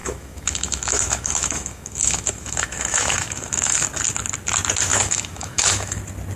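Small toy packaging crinkling as it is handled, a string of short irregular crackles.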